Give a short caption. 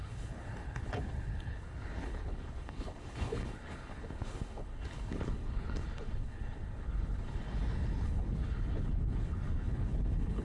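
Steady low rumble of wind on the microphone and water against a small fishing boat on choppy water.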